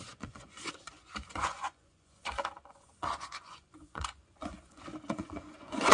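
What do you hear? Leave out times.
Paper instruction sheet and cardboard packaging being handled, rustling and scraping in irregular bursts.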